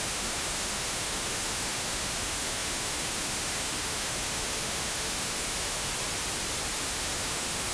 NOISE-PINK-10VU
10dBVUfs, Noise, Pink